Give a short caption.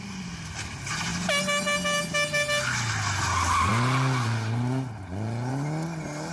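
Rally cars, a Lada 2107 and later a BMW E36 3 Series, driven hard through a corner, the engine pitch climbing and dropping again and again with gear changes and lift-offs.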